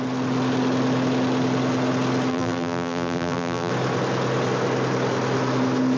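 Grinding mill running steadily as it mills Bambara nut into flour for okpa: a loud, constant machine hum with a steady drone.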